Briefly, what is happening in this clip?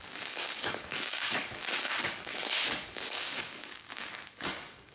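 Hands squeezing, stretching and folding glossy slime with small beads mixed through it.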